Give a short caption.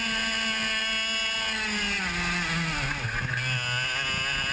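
Racing kart's two-stroke engine at full race pace.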